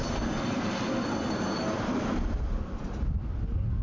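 Tram running on its rails: steady wheel-and-track rolling noise with faint high wheel squeal. About halfway through the hiss and squeal drop away suddenly, leaving a low rumble.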